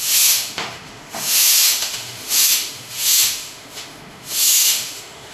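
Long-handled grass broom sweeping a paved street, five dry swishes about a second apart.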